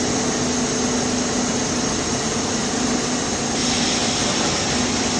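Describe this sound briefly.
Steady hum and hiss of a subway train standing at the platform, its on-board air-conditioning and equipment running, with faint steady tones under the noise.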